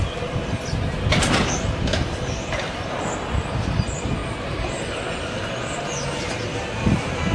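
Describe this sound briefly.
Street traffic sounds.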